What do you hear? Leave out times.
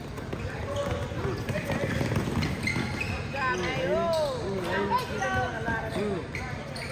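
Game sounds of a basketball court in a gym: a basketball bouncing on the hardwood floor.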